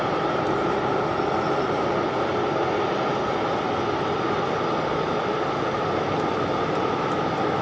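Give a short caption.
Steady machinery drone of a large container ship passing close by, with no distinct knocks or changes.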